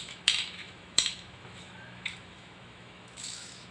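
Cowrie shells dropped one at a time into the hollows of a wooden pallankuzhi board: three sharp clicks within the first second or so, a fainter one a second later, then a brief soft rustle near the end.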